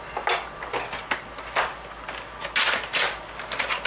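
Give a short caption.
Thick roasted red pepper coulis simmering in a pan, bubbles breaking at the surface with irregular pops.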